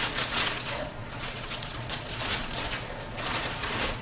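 Plastic zip-top bag rustling and crinkling in uneven bursts as a toy horse and rider are handled and pulled out of it.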